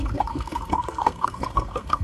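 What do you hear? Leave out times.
Coffee poured in a stream into a ceramic mug, splashing, with a pitch that rises as the mug fills.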